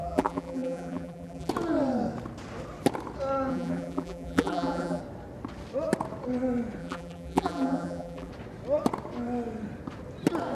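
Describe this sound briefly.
A long tennis rally on clay.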